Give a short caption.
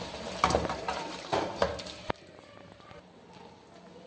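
Metal spatula knocking and scraping against a wok as pieces of fried fish are tipped into the masala gravy.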